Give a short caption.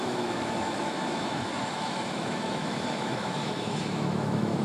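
Jet engines of an Airbus A320-214 (CFM56) on the takeoff roll.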